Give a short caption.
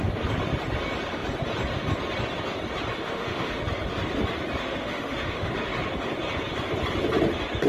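A steady rattling, rumbling noise with a faint high ring runs throughout, with a small child's short vocal sounds a few times over it.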